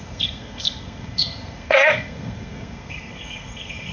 紅瓦厝山居民宿, Puli Township - Frogs chirping
Frogs chirping, Bird sounds, Ecological pool
Zoom H2n MS+ XY
Puli Township, Nantou County, Taiwan, 27 April 2016, 17:18